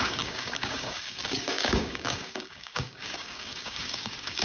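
Plastic bubble wrap crinkling and rustling as it is pulled off a package by hand, with a few sharper crackles about two and three seconds in and again near the end.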